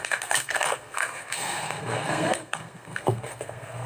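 Handling noise: irregular clicks, knocks and crackling as objects and packaging are moved about and opened.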